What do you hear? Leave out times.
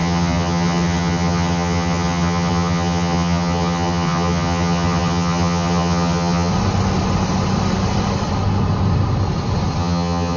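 Cockpit noise of a Cessna 208B Grand Caravan in flight: the single Pratt & Whitney Canada PT6A turboprop and its propeller running with a steady drone under a constant hiss. The plane is descending on approach.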